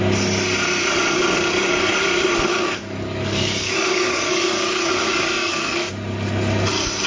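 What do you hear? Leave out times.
Turning tool cutting into a spinning wooden blank on a wood lathe, shaping it into a tulip. Over a steady hum.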